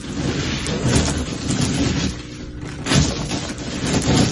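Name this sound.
popcorn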